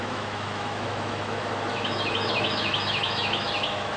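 Outdoor background noise with a steady low hum; about halfway through, a bird starts singing a quick series of repeated high notes, about four a second.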